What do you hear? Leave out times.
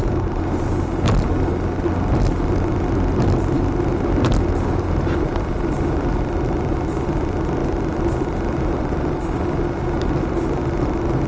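A car driving at highway speed, heard from inside the cabin: steady engine and tyre-on-road noise.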